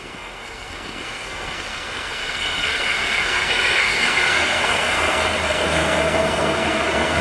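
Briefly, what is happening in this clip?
EN57AL electric multiple unit pulling out and passing.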